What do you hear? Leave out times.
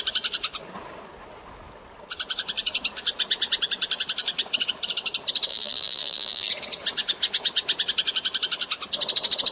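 Eurasian tree sparrows giving their rapid, continuous fighting chatter.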